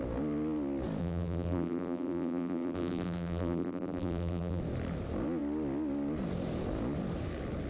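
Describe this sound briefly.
Motocross dirt bike engine heard loud and close from on the bike.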